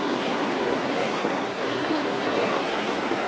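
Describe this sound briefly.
Steady rush of breaking waves and choppy surf.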